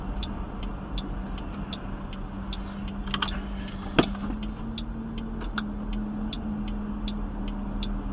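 Car cabin with the turn-signal indicator ticking steadily, about three clicks a second, over steady engine hum and road noise, with one sharp knock about halfway through.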